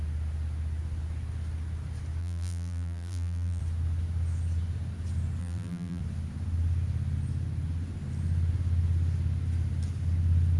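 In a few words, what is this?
vehicle engine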